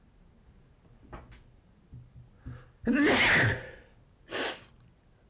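A man sneezing once, loudly, about two and a half seconds in, after a few short catching breaths. A shorter, quieter burst follows about a second later.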